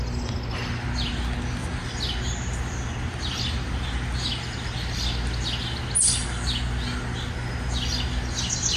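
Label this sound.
bird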